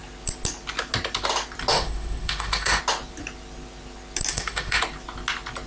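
Typing on a computer keyboard in irregular runs of keystrokes, with a pair of sharper clicks about half a second in and again near the end.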